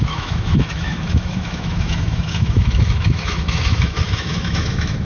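Steady low rumble of a car cabin, with a few soft thumps, the loudest about half a second in.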